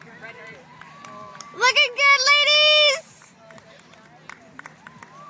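A woman's loud, high-pitched cheering shout, held at one pitch for about a second and a half, starting about one and a half seconds in, over faint background chatter.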